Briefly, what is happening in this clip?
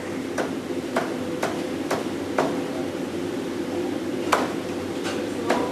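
A cleaver chopping a frog on a wooden chopping block.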